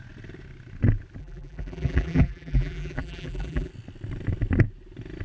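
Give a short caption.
Dirt bike engine revving up and down as it is ridden over a rough dirt trail, heard from a helmet-mounted camera, with frequent knocks and rattles from the bumps.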